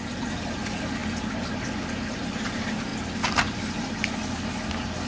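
Steady low background noise with a faint hum, and a couple of light clicks a little past halfway as a plastic blister pack is handled and set down.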